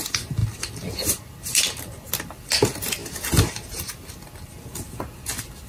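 Origami paper being folded and creased by hand on a tabletop: faint scattered rustles and taps, with a few sharper clicks in the middle.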